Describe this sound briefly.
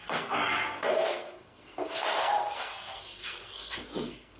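Drywall knife scraping joint compound along the wall and across the edge of a metal mud pan, in repeated strokes with sharp clicks of the blade against the pan.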